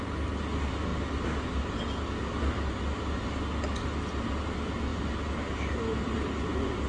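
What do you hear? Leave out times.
Steady low rumble and hiss of restaurant room noise, with a few faint clicks.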